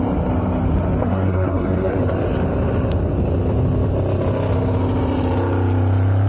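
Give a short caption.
Open-wheel modified race car's engine, very loud, as the car laps an oval alone.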